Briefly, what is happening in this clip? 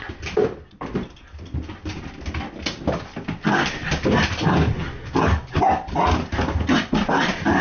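A puppy barking in runs of short, sharp barks.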